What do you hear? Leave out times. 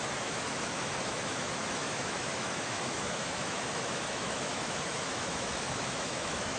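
Large cascading waterfall.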